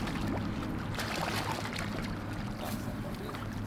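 A hooked bowfin splashing and thrashing in the shallows as it is hauled up the bank, with a few sharp splashes and rustles in the first second and a half. Under it runs a steady low hum, with wind on the microphone.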